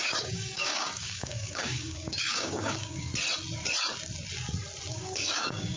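Metal spatula scraping and turning cauliflower and carrot pieces in a hot karahi, about two strokes a second over a steady sizzle of frying.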